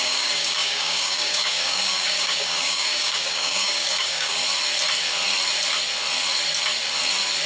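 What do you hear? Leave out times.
Hand-cranked circular sock machine.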